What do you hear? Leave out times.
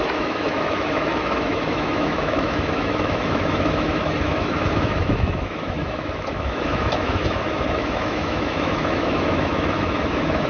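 Belt conveyor machinery running steadily, with an engine-like note, while the belt turns over the freshly re-bearinged roller.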